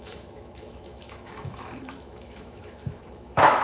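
Pokémon trading cards being handled and laid down on a leather ottoman: faint card ticks and a couple of soft taps, then a brief loud rustle near the end.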